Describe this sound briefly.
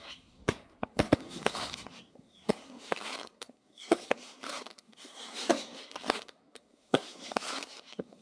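Multi-shot consumer fireworks cake firing a long barrage.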